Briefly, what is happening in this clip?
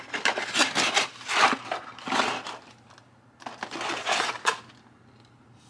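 Cardboard box being opened and handled.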